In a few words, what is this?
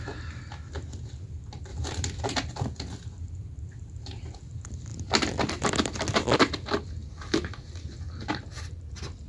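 cat scratching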